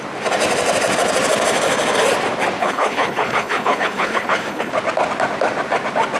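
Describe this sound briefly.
Paintbrush scrubbing acrylic paint into canvas in quick, short back-and-forth strokes.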